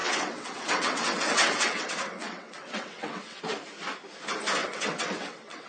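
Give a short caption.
Wire-mesh enclosure panels rattling and knocking as a tiger presses and rubs against them, with a rough rushing noise.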